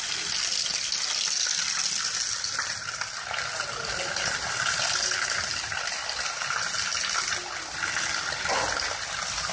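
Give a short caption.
Heavy rain pouring onto a flooded concrete floor: a steady rushing, splashing hiss of falling water.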